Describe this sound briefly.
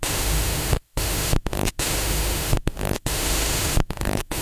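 Blank videotape playing back.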